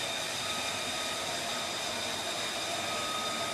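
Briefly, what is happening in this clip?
F-35B's Pratt & Whitney F135 jet engine running steadily: a rushing hiss with thin, high whining tones.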